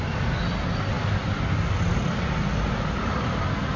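Steady low rumble with a light hiss above it.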